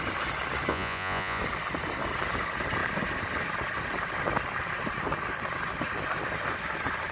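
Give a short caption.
Steady engine and road noise of a moving vehicle, heard from on board, with a faint steady high whine.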